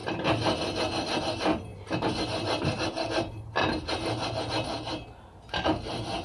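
Flywheel being twisted back and forth by hand on the crankshaft taper of a two-stroke scooter engine, coarse valve grinding paste rasping between the metal surfaces as they are lapped to seat properly. The grinding stops briefly three times.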